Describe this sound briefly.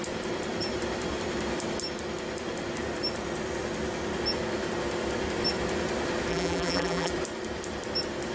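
Tattoo-removal laser at work.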